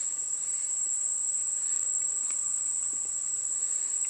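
A person biting into and chewing a small, nearly dry chili pepper, a few faint crunches, mostly in the second half. Under it runs a steady high-pitched, insect-like whine, the loudest sound.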